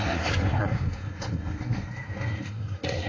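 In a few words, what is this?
vehicle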